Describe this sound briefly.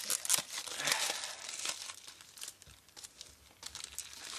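Clear plastic shrink wrap being peeled and crinkled off a cardboard kit box.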